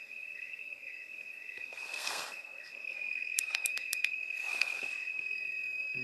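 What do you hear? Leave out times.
Night insects trilling steadily at one high pitch.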